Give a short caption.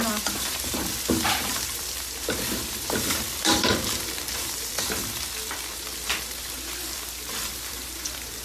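Minced garlic and ginger sizzling in hot oil in a wok, with a metal ladle scraping and clicking against the pan as it is stirred.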